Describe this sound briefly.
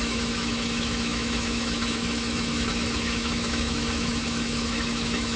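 Kitchen range hood fan running: a steady hum with a constant low tone under a rush of air.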